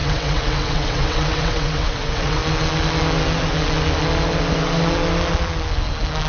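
Motor and propellers of a small aircraft humming steadily, heard from on board. The pitch wavers a little, and a higher whine joins near the end.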